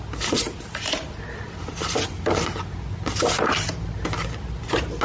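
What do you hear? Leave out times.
Sheets of double-sided patterned craft paper being handled and turned over: a string of short papery rustles and flaps at irregular intervals.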